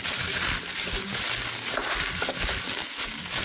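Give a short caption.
Fresh mustard greens being tossed and kneaded by a hand in a plastic glove in a stainless steel colander: wet rustling and crinkling of leaves and glove, with scattered light clicks. The greens are being worked with salt for pickling.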